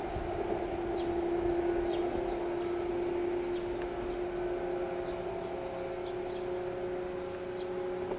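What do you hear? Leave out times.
Blue-and-white local electric train approaching from a distance along the line: a steady low hum.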